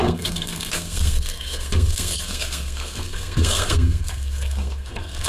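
Plastic shrink wrap being torn off a cardboard box of trading cards and the box lid opened, with the card packs inside rustling: irregular crinkles and crackles throughout.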